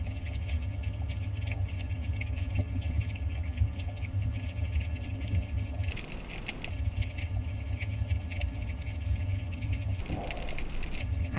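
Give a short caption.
Steady underwater hiss and crackle.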